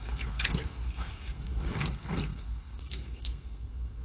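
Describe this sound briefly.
Metallic jingling and clinking in several short bursts.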